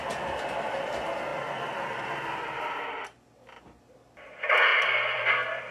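Model CTA L train rolling along the track, a steady running noise that stops abruptly about three seconds in as the train halts. About a second and a half later comes a brief loud, tinny sound, as from a small speaker, with a low hum under it, lasting about a second.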